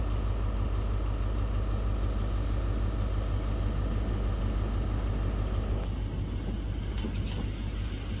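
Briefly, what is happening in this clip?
Northern Class 156 Sprinter diesel multiple unit running slowly over pointwork, its diesel engine rumbling steadily with scattered clicks and clacks of wheels over the points.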